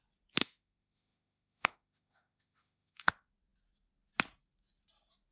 Sound effects > Human sounds and actions
Knuckles Cracking
Made knuckle cracking sounds for a horror scene where fingers were being pulled back. Recorded using an iPhone SE and the sound was deepened using Audacity.
creepy, knuckles